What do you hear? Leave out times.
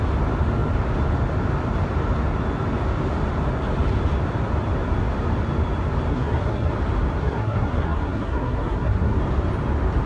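Cabin running noise of a Sapporo Namboku Line 5000-series rubber-tyred subway train: a steady low rumble with an electric motor whine.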